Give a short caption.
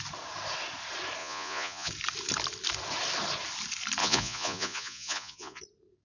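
Hands squishing and sloshing wet charcoal and sand in water in a plastic tub, with a dense crackle of small clicks as the chunks crumble.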